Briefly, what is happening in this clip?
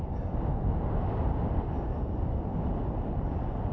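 Steady wind noise on a handlebar-mounted GoPro's microphone while riding a road bike at speed, mixed with the bike's tyres rolling on tarmac.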